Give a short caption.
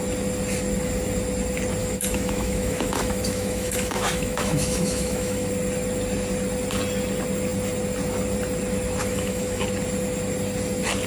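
A steady hum with a constant mid-pitched tone, and scattered faint clicks over it.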